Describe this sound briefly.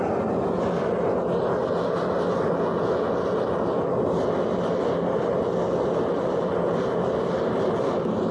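Propane gas burner of a Devil Forge furnace running at full blast, a steady loud rushing noise, while it heats a crucible of copper wire to melting.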